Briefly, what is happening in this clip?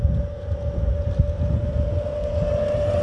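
Homemade 72-volt, 3000-watt electric go-kart passing by.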